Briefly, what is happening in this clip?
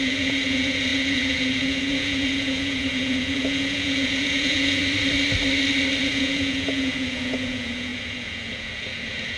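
Airflow rushing over a hang glider and its wing-mounted camera in flight, with a steady low hum riding on the wind.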